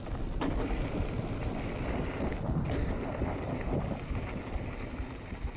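Mountain bike rolling fast down a dirt and gravel trail: a steady rumble of the tyres on the ground, with many short knocks and rattles from the bike over the bumps and wind on the microphone. It gets quieter toward the end as the bike slows.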